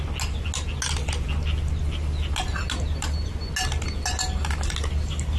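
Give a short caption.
Spoons and cutlery clinking against dishes during a meal.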